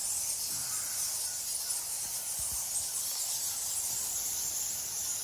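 A large colony of bats roosting on a cave ceiling, giving a dense, continuous high-pitched chatter of squeaks that blends into a steady hiss.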